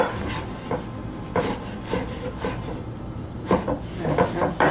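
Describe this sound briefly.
A kitchen knife knocking and scraping on a wooden cutting board in irregular strokes.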